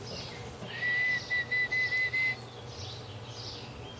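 A person whistling: one longer note about a second in, then a quick run of about five short notes at the same pitch, with faint bird chirps behind.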